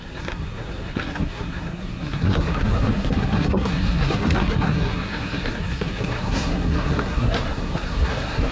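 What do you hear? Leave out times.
Wind buffeting the microphone and tyre noise from a bike ridden over a rough trail.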